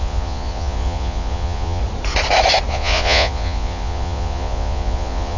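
Outdoor ambience with a steady low rumble, and a brief harsh sound in two parts about two seconds in.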